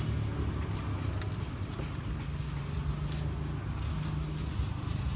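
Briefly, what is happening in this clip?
Road traffic.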